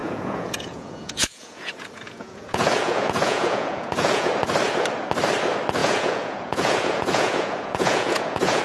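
Rifle fire from many shooters on a firing line. A few single shots come first. About two and a half seconds in, a dense run of overlapping shots begins, several a second with a lingering echo, and it ends in one sharp crack.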